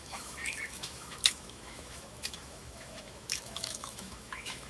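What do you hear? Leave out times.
A person chewing food with her mouth close to the microphone, eating by hand, with many small wet clicks.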